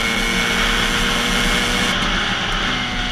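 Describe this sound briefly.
KTM 85 SX's small two-stroke single-cylinder engine running at high revs under way, under heavy wind noise on a helmet-mounted camera.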